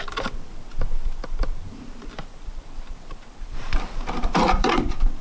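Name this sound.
plastic part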